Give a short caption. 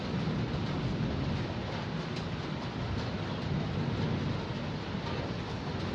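Steady rain falling on a wet concrete yard.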